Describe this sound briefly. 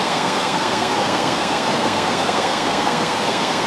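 Rushing mountain stream pouring over boulders and small cascades: a steady, unbroken rush of white water.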